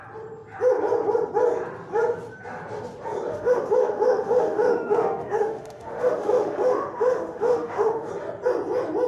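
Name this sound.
dog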